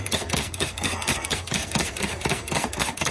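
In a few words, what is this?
spray bottle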